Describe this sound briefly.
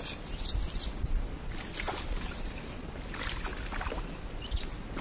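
Scattered short water splashes from a hooked snakehead (haruan) thrashing at the surface as it is played on the line.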